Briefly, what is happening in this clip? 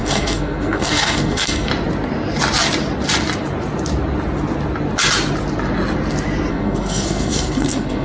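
Small metal charms clinking and rattling in a little clear cup.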